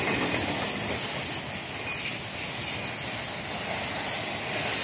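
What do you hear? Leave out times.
Double-stack container well cars of a freight train rolling past on a curve: a steady rumble of wheels on rail.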